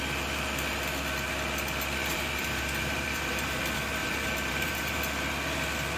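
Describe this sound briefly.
Bus engine running steadily under way, heard from inside the cab with the even drone of the moving bus.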